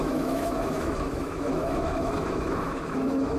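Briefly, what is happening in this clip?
Homemade 72 V electric scale truck driving over rough ground, heard from a camera mounted on it: the QS138 motor and gear drive run with a steady whine over a rumbling low end.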